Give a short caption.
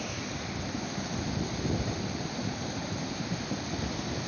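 Muddy floodwater of a river in spate rushing and churning down its channel, a loud steady noise of water.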